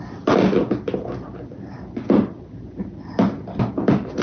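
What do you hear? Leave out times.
Hands working with diamond painting tools.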